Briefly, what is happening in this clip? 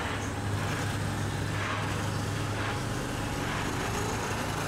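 Small outboard motor of a moat tour boat running steadily at low speed, a low drone.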